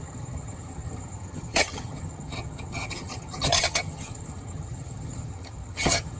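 A single sharp click a little under two seconds in, then brushing and rubbing noises as a hand handles the lamp fixture, and a brief scuff of handling near the end.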